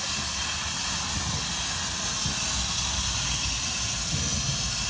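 Steam hissing steadily from a 1912 Baldwin-built steam tank locomotive as it vents steam.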